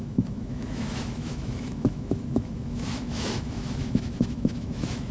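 Soft, dull taps of chest percussion: a finger striking another finger laid flat between the ribs of a mannequin's chest, in short groups of two or three, checking for the resonant note of the lungs. A steady low hum runs underneath.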